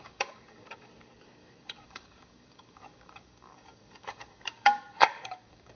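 Irregular small clicks and taps of a motorcycle speedometer's metal case and parts as its two halves are handled and pressed together by hand, with two louder knocks about four and a half seconds in.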